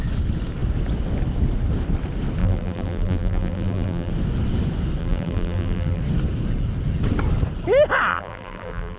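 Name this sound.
wind noise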